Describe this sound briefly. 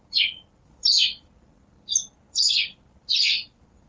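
Small bird chirping.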